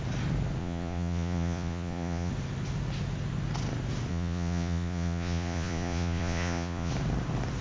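Tabby kitten purring steadily, close to the microphone, with a few faint soft ticks and one brief higher-pitched sound near the end.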